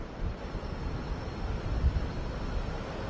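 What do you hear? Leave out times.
City street ambience: a steady hum of traffic on the adjacent road.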